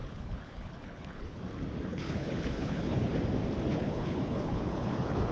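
Ocean surf breaking and washing on a beach, with wind buffeting the microphone; the wash grows louder about one and a half seconds in.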